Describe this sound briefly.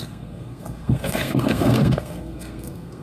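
Close-up eating sounds: chewing and a plastic fork working through rice on a paper plate.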